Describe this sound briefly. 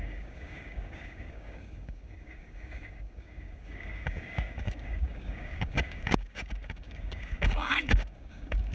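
Wind rumbling over the microphone of a camera on a horse being ridden at pace.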